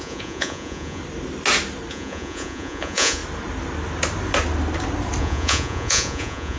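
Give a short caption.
Small screwdriver work on a laptop's metal bottom cover.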